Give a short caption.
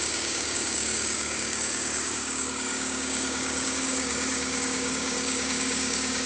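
Acura Integra's B18B1 1.8-litre DOHC four-cylinder idling steadily with the timing cover off, the cam pulleys and timing belt turning in the open, with a steady high whine over it.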